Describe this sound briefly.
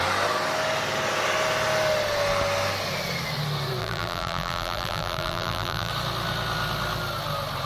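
Claas Ares 620 RZ tractor's John Deere six-cylinder diesel running steadily under plough load, with a higher whine that rises and falls in pitch.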